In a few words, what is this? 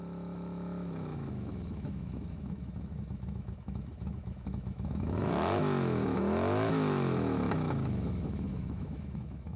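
motorcycle engine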